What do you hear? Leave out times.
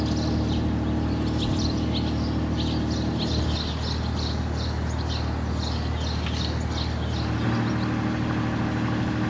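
An engine running steadily at idle.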